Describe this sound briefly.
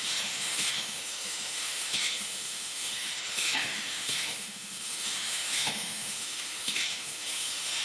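Noodles and vegetables stir-fried in a hot wok: a steady sizzle with repeated scrapes and clinks of a steel spatula against the wok as the noodles are tossed.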